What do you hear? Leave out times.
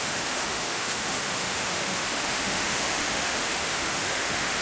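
Heavy rain falling steadily during a thunderstorm.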